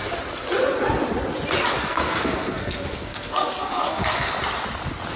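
Players' voices shouting and calling out during a match, two longer calls standing out, over a rough rumbling background, with a few sharp knocks.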